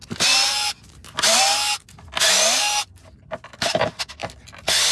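Cordless drill-driver run in four short bursts of about half a second, its pitch rising as the motor spins up each time, backing out the screws of a plastic coolant pump housing. A few sharp clicks and rattles come between the third and fourth bursts.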